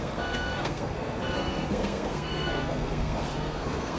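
A vehicle's reversing alarm beeping about once a second over a steady engine rumble, with a couple of sharp clicks.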